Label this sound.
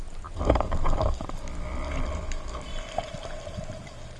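water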